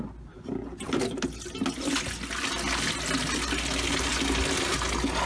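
Engine coolant draining from a loosened hose on a VW T4's 1.9 TD engine into a bucket held beneath it. A few sharp knocks come first, the loudest about a second in, then the flow builds into a steady splashing gush.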